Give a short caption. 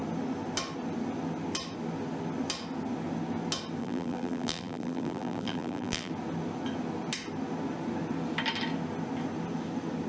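Blacksmith's hand hammer striking hot steel on an anvil.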